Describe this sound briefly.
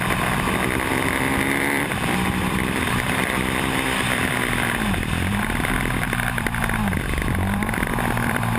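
Onboard sound of a sport motorcycle's engine at speed on a racetrack.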